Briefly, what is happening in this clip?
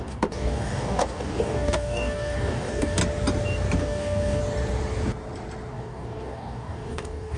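Refuelling a minivan at a gas pump: scattered clicks and clunks of the fuel door, cap and nozzle.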